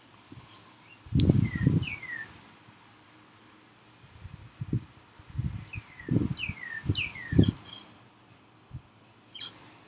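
A Sharpie marker and hand rubbing and knocking on paper while a line is drawn, in uneven low bursts. Over it, two runs of short falling chirps, a bird in the background.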